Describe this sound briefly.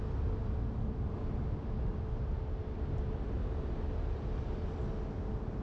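Road traffic: a steady low rumble of vehicle engines with a constant hum, a few faint short chirps and clicks over it.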